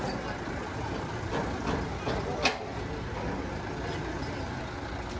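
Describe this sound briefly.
Lorry engine running at idle, a steady low rumble.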